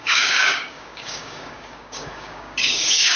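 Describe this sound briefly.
Notched steel trowel scraping through tile adhesive on a concrete floor.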